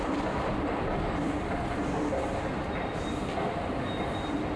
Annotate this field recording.
sound walk in metro station baixa / chiado, from ground to street level. binaural, use headphones